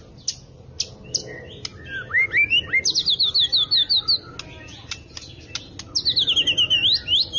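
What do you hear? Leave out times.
Oriental magpie-robin (kacer) singing: loud bursts of rapid whistles, trills and sharp clicking notes, separated by short pauses.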